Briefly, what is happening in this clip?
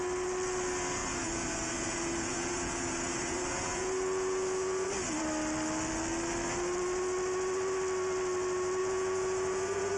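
Motorcycle engine at high revs heard from onboard the bike, on a track lap.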